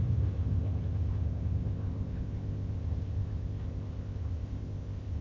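Mercury 150 Pro XS outboard motor running steadily at reduced throttle, a constant low drone, as the boat sits at about 30 km/h on the edge of dropping off the plane.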